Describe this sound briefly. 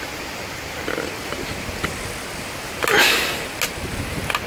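Light switch being flipped.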